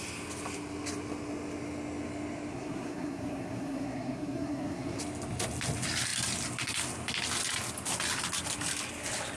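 Footsteps crunching on loose gravel: a run of sharp, irregular crunches starting about five and a half seconds in and lasting about three seconds, over a steady low hum.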